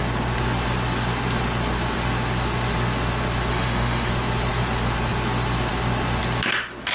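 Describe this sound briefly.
Steady low hum of room background noise.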